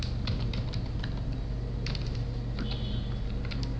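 Computer keyboard being typed on: about ten irregular key clicks over a steady low hum.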